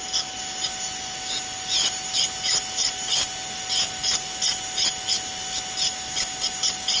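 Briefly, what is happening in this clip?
Belt grinder with a small-wheel attachment running with a steady whine while stainless steel sheet edges are pressed against the belt in many short passes, each a hissing grind. This is the rounding-off of the buckler's edges.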